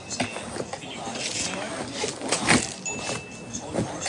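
Indistinct voices in the background, with one brief loud noise about two and a half seconds in.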